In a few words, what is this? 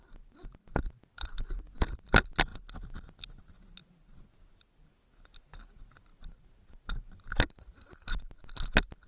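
camera housing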